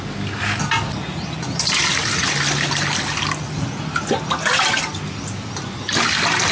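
Water poured from a plastic scoop into a stainless steel bowl holding basil leaves and lemongrass stalks, splashing in three separate bursts, the last near the end.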